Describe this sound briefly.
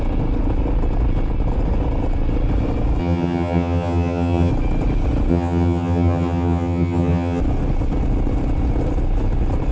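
Kawasaki KLR650's single-cylinder engine running steadily as the motorcycle is ridden along a dirt road, under heavy, unbroken wind and road noise.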